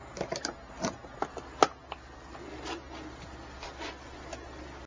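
A 12-volt car charging cable being handled and plugged into a portable power station's charging input: a string of plastic clicks and knocks, most of them in the first two seconds, then a few more spaced out.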